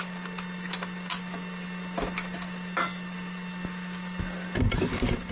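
Light clicks and taps from diesel heater parts and fittings being handled, with a denser cluster of knocks about four and a half seconds in, over a steady low hum.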